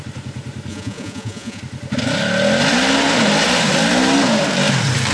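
Polaris RZR XP 900 side-by-side's twin-cylinder engine running low and even, then suddenly revved hard about two seconds in as it drives up out of a mud hole. The pitch rises and falls twice, then drops back to a low, even note near the end.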